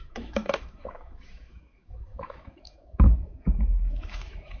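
Someone drinking water at the desk: small clicks and liquid sounds, then a heavy thump about three seconds in, followed by a second of rumbling handling noise.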